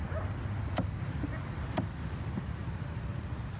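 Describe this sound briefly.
Heavy cleaver chopping through a fish on a wooden chopping block: five sharp chops at uneven intervals, over a steady low rumble.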